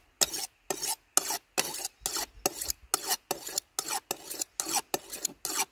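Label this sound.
knife sharpening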